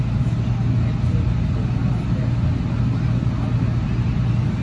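2006 AnsaldoBreda P2550 light rail car running at speed, heard from inside the passenger cabin: a steady low hum and rumble.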